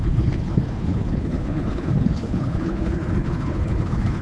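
Motorboat engine droning steadily as a low rumble, with a faint hum held for a second or two in the middle.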